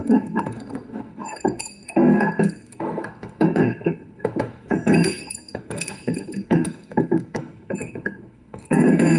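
Metal clinks and knocks as a wrench tightens a threaded gas fitting into a forge's gas regulator: an irregular string of sharp strikes, roughly one a second.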